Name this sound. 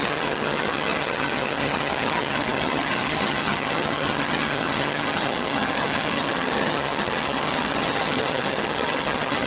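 freight train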